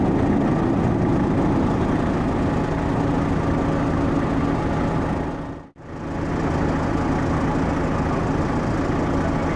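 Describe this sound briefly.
Steady low drone of the ferry Suzuran's engines and machinery as she berths, with a hum of low tones under a rushing haze.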